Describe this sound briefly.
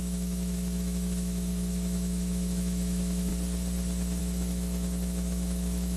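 Steady electrical mains hum: a low buzzing drone that does not change.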